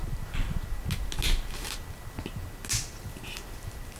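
A small knife cutting through clear plastic shrink-wrap on a cardboard box, with soft scratching and crinkling of the film and a few sharp clicks, the loudest about one and a half seconds in and just before three seconds. The wrap is hard to cut open.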